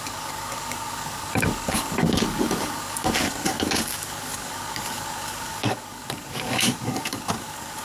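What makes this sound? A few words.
scraper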